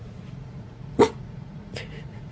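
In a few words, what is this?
dog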